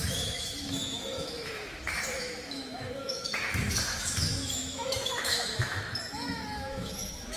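Basketball game in a gym: the ball bouncing on the hardwood floor amid players' indistinct voices, echoing in the large hall.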